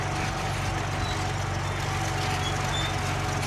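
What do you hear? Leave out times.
Crawler bulldozer's diesel engine running steadily under load as the blade pushes a mass of soil. A steady thin whine sits above the low engine drone.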